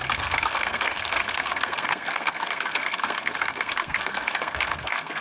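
Audience applauding, a dense, even clatter of clapping, while the orchestra's last held low note fades out in the first half second.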